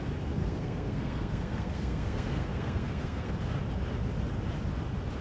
Field recording of train sounds
field-recording, railway, train